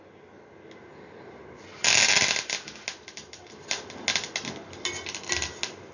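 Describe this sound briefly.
Kitchenware handled and knocked.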